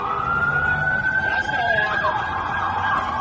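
Emergency vehicle siren wailing: a slow rise in pitch, a drop about one and a half seconds in, then a slow rise again, over street rumble.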